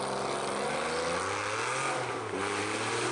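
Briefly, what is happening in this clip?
A Porsche 911 racing car's engine accelerates hard up the hill, its pitch climbing and dropping back several times as it shifts up through the gears.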